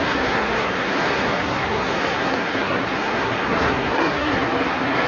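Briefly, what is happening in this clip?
A long freight train of tank wagons and covered wagons rolling past behind two VR Sr1 electric locomotives.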